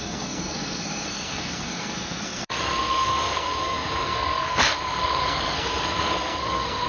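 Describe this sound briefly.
Carpet extraction cleaning wand under suction, drawing air and hot water through the carpet with a steady rushing hiss.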